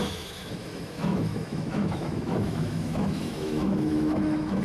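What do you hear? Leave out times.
Bagnall industrial saddle-tank steam locomotive moving off slowly.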